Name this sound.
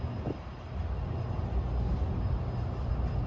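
freight train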